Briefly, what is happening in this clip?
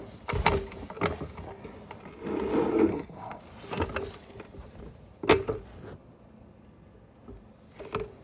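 Floor jack being moved and set in place under a car's jacking point: irregular metallic clicks, knocks and rattles.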